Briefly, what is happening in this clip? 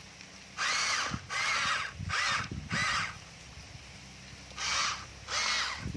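Crow cawing.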